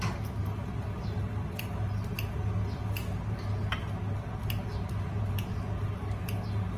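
Kitchen scissors snipping fresh coriander (dhaniya), a sharp snip roughly every second at an uneven pace.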